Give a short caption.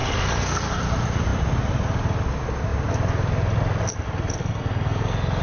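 Busy city street traffic heard from a moving vehicle.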